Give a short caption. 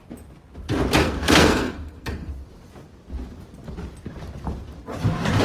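Metal rack shelf panel sliding and scraping into place on the rack's metal frame.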